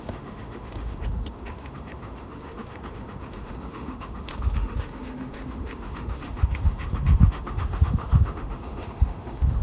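Adult Irish setter panting rapidly at close range, with a few low thuds and bumps in the second half.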